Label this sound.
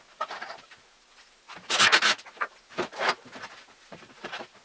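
cordless drill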